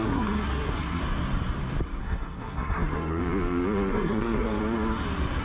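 Motocross bike engine at high revs, backing off about one and a half seconds in and then revving hard again out of the turn before easing near the end, with wind rushing across the helmet-mounted microphone.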